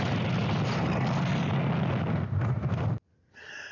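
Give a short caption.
Off-road truck running at highway speed, heard as heavy wind buffeting on a GoPro microphone over a steady low engine drone.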